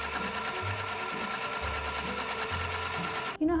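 Electric sewing machine running at a steady speed, with a rapid, even stitching rhythm over its motor tone. It stops near the end.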